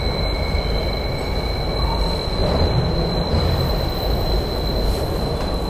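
SEPTA Broad Street Line subway train running at speed, heard from inside the car: a steady rumble of wheels on rail with a thin, steady high-pitched whine over it.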